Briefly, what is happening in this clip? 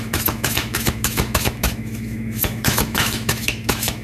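A deck of oracle cards being shuffled by hand.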